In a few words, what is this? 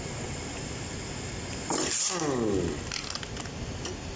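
air tool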